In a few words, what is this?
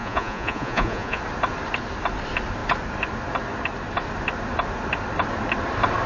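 turn signal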